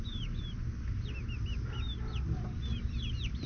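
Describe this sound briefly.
A small flock of young chickens, about eight weeks old (Barred Rock, Ameraucana and ISA Brown pullets), peeping and cheeping continuously in many short, high, falling chirps over a steady low rumble.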